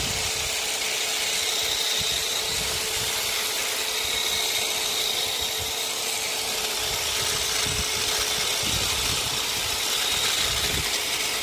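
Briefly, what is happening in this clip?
Parkside PHSL 900 A1 900-watt electric long-reach hedge trimmer running with a steady motor hum as its reciprocating blade trims a hedge.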